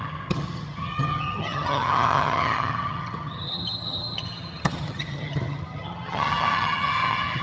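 Volleyball rally: a few sharp slaps of the ball being hit, the loudest about four and a half seconds in, with players' voices calling out between the hits.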